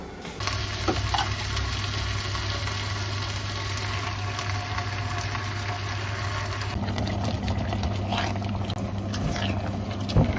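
Vegetables sizzling and cooking in a pot on an induction cooktop, over a steady low hum, with scattered clicks and knocks of utensils against the pot.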